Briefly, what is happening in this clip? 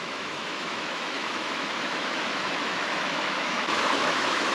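A steady rush of water: rain falling together with a flowing river, growing gradually louder.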